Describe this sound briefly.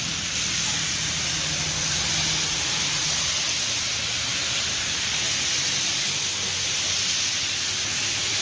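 Heavy rain falling steadily, a loud even hiss.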